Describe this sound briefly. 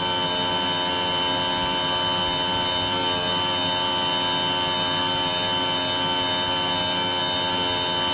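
Panasonic split-system air conditioner running with a steady, noisy hum: many even whining tones over a low drone, unchanging throughout.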